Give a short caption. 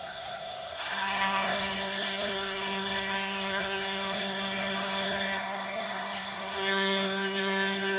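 A 1.5 kW air-cooled CNC router spindle runs with a steady whine while its surfacing bit mills shallow passes across plywood.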